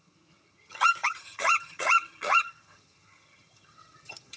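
Zebra's barking call: a quick run of about five high yelping notes, each rising then dropping, about a second in. A fainter call follows near the end.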